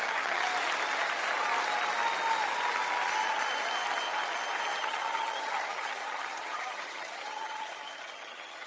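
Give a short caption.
Concert audience applauding, with scattered shouted cheers and whistles through the clapping.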